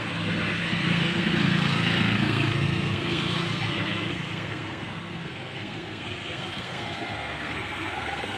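A motor vehicle passing: a broad rumble that swells to its loudest about one and a half seconds in and fades over the next few seconds, leaving a steady background hum of traffic.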